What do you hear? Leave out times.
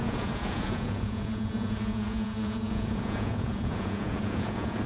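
DJI F450 Flamewheel quadcopter's four brushless motors and propellers, heard from its own onboard camera, running steadily in flight with a constant hum. Higher tones above the hum waver in pitch as the throttle shifts.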